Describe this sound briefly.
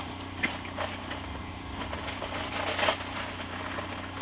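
Scattered clicks, clinks and light knocks of hand tools and hardware being handled during framing work, over a steady low hum.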